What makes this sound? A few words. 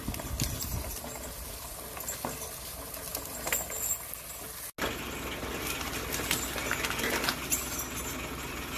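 tractor engine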